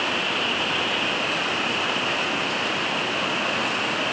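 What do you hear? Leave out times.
Steady rushing hiss of heavy rain falling onto standing floodwater, with no break or change in level.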